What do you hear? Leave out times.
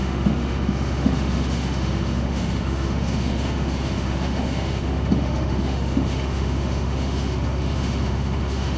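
Tractor engine running steadily while a tractor-mounted Binger pre-pruner's rotating cutter drums chop through vine canes with a constant crackle and a few sharp snaps.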